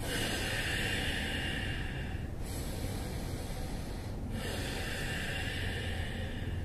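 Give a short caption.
A man breathing slowly and deeply while holding a yoga pose.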